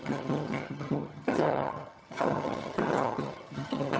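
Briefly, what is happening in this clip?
Wooden boards of a collapsible sawhorse knocking and clattering against each other and the floor as the bundle is untied and its legs are pulled out and swung up, with irregular knocks and scrapes.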